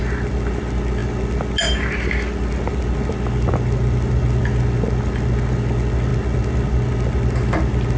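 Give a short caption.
Small table-eating sounds.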